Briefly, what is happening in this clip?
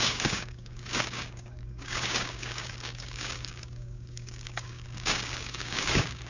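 Irregular bursts of crinkling and rustling, one after another, over a steady low hum.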